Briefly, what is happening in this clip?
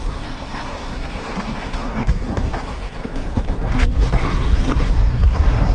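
Downhill mountain bike descending a wet trail: wind rushing over the action camera's microphone and the bike rattling over rough ground.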